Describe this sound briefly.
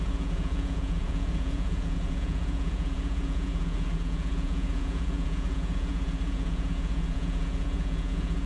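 1992 Chevrolet Camaro RS running through a Flowmaster exhaust, idling steadily.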